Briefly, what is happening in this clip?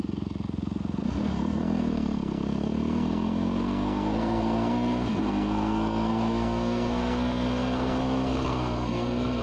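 Motorcycle engine running while riding, its pitch rising and falling with the throttle.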